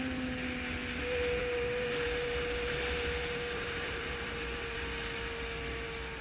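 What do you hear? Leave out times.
Yamaha XJ6 motorcycle's inline-four engine running at highway speed with wind rumble on the microphone.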